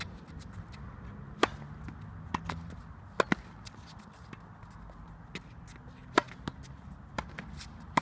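Tennis racket striking balls and balls bouncing on a hard court: scattered sharp pops, a few in quick pairs, over a low steady outdoor rumble.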